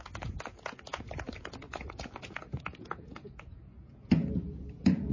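Hand clapping: a crowd applauding in many quick, uneven claps. About four seconds in, a single loud drum beat comes in, the start of a supporters' drum rhythm.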